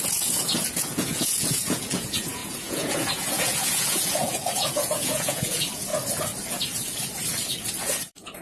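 Used engine oil trickling in a thin stream from a Yamaha Mio Soul scooter's crankcase drain hole into a plastic tub, with a bird calling in the background from about two and a half seconds in.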